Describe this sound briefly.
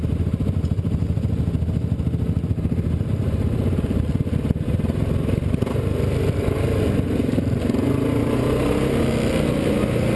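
ATV (quad) engine running, heard from onboard the machine as it rides a rough dirt trail, its note rising and falling with the throttle.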